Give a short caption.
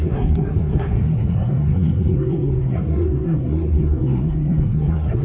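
Jet airliner cabin noise during the landing rollout: a loud, steady rumble from the engines and the running gear.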